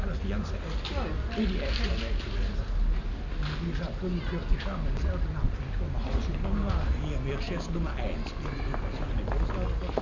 aufnahme an einem samstag mittag - gespräch zweier passanten
project: social ambiences/ listen to the people - in & outdoor nearfield recordings
altstadt sued, an der alten eiche, 28 April